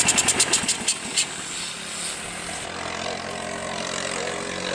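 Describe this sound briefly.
Katinting longtail racing boat engine running flat out as the boat passes close.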